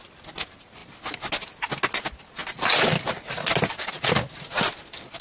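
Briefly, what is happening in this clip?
Scissors snipping the loose tails off plastic zip ties.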